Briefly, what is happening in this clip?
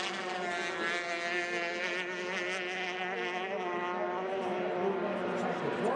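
Outboard engines of several Formula 350 racing hydroplanes running at high revs as the boats race past. A loud, sustained multi-tone engine whine whose pitches waver and shift against each other.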